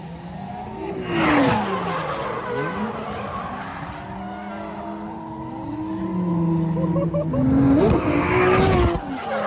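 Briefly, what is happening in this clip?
Drift car engine revving hard, its pitch sweeping up and down over and over, with tyres skidding.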